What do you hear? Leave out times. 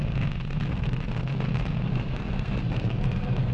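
Falcon 9 first-stage rocket engines during ascent: a steady rumble with a hiss.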